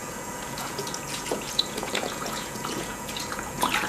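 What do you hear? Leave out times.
Water poured from a plastic bottle onto a cast-iron pot-lid griddle heaped with bean sprouts, splashing on the metal.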